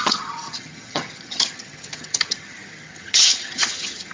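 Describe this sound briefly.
A woven plastic sack rustling and crinkling while it is handled and fitted into a plastic crate, with sharp clicks and knocks from the crate.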